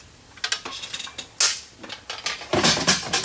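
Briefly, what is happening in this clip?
Scattered light clicks and knocks as the bottom cover of a Kodak carousel slide projector is lifted off and set aside.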